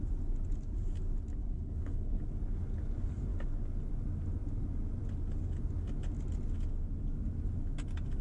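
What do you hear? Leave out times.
Car driving on a paved road, heard from inside the cabin: a steady low road-and-engine rumble.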